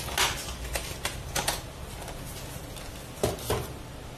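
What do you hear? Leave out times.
Scattered light clicks and knocks, about a dozen at irregular intervals.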